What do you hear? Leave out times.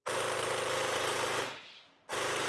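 Upgraded Sirius gel blaster firing three bursts on full auto.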